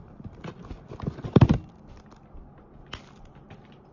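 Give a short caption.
A knife blade tapped by hand into the shell of a steamed crab claw to crack it.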